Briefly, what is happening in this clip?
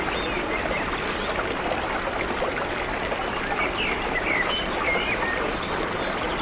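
Steady rushing of flowing water, like a stream, with scattered short bird chirps over it.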